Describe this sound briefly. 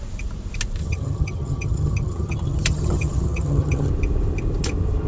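Car cabin noise while driving: a steady low rumble of engine and tyres on the road.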